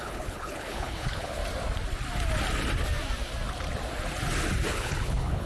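Small waves washing onto a beach, the wash swelling twice, with wind rumbling on the microphone.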